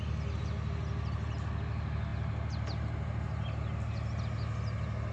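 A steady low mechanical hum made of several steady tones, with a few short high bird chirps over it.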